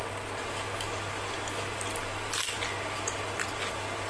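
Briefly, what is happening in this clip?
Fingers mixing and squeezing wet rice and dal on a plate.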